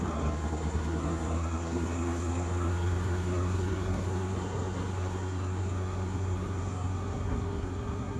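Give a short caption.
Diesel HST (Class 43 power car) running under power as the train draws away.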